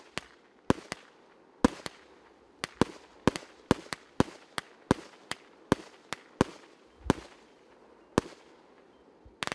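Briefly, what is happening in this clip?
A 300-shot, 1.2-inch consumer fireworks battery (cake) firing shot after shot.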